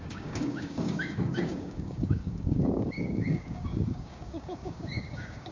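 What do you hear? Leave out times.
Kai Ken dog giving short, high-pitched whines and yips again and again while running about, over the loud scuffing and thumping of movement close to the microphone.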